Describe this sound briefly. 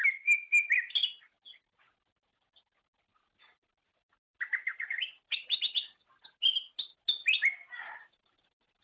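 Cucak ijo (green leafbird) singing.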